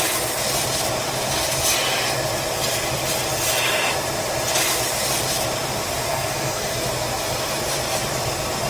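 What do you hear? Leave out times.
CNC milling tool cutting an aluminium plate: a steady machine hiss and hum, with several brief louder bursts of hissing cutting noise.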